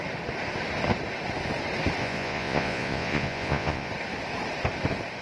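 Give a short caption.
Two trains passing each other on adjacent tracks, heard from one of them: a steady rumble and rush of steel wheels on rail with frequent sharp clicks from the rail joints.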